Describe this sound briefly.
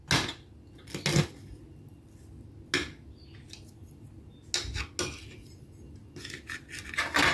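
Metal spoon clinking and scraping against a ceramic plate while it breaks up a slab of fried taro cake: a dozen or so separate sharp clinks spread out.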